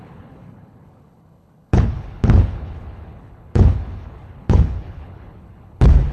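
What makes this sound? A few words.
fireworks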